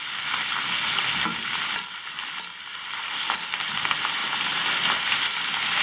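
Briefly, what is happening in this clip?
Chopped snake gourd sizzling in hot oil in a steel kadai while being stirred with a perforated steel ladle: a steady frying hiss broken by scattered clicks and scrapes of the ladle against the pan.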